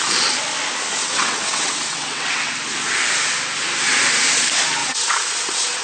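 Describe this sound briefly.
Dry chopped plant litter rustling and crackling as it is handled and stuffed into woven sacks, and stiff brooms sweeping it across a concrete floor, in irregular scratchy strokes.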